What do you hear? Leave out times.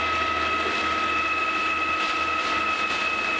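Truck-mounted concrete pump running steadily, with a high, steady whine over the engine.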